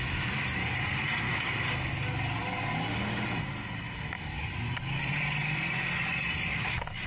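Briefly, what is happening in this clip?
Demolition derby car's engine heard from inside the cabin, running hard and revving up and down several times, with a few sharp knocks.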